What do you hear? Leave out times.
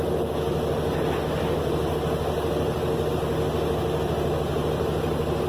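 A river ferry's engine drones steadily under way, with the rush of its wake and wash.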